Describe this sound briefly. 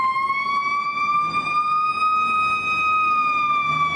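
Seagrave fire engine responding with its Federal Signal mechanical siren.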